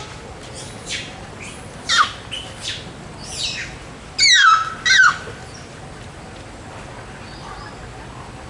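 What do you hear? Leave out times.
Animal calls.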